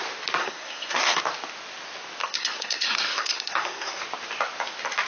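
A young quail moving about on a hard floor: light taps and pattering clicks in a few short clusters.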